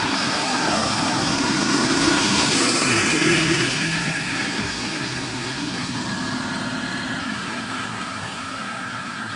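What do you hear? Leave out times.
Case 5140 tractor's diesel engine running under load while pulling a plough.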